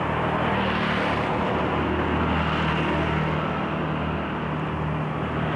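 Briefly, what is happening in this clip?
Road traffic noise while moving along a city street.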